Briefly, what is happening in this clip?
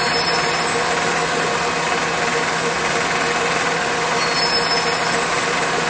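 Hattersley warping machine running steadily.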